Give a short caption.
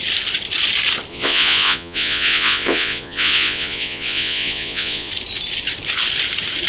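Aluminium foil crinkling and rustling as it is folded and pressed around a whole fish, in many short, irregular crackles.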